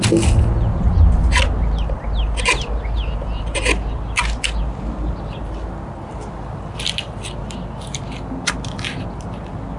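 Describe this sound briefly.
Wood being worked with a knife: scattered chops and knocks into wood.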